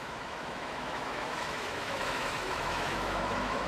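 Diesel trucks on a wet road: the Scania 110 Super tractor pulling away with a container trailer, a rush of engine and tyre spray that grows steadily louder, with a second truck's engine coming in under it from about halfway through.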